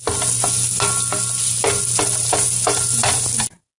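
Crumbled ground meat sizzling in a nonstick pan while a slotted spatula scrapes and taps against the pan about three times a second, each tap ringing briefly over a low hum. The sound cuts off suddenly near the end.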